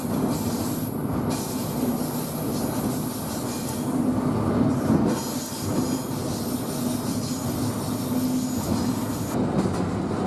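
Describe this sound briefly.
Double-stack freight train running, heard from the deck of a well car: a steady loud rumble of wheels on rail.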